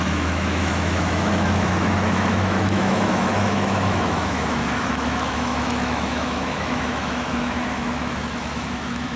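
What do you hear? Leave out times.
Fire engine's diesel engine pulling past on a wet road, its tyres hissing through standing water.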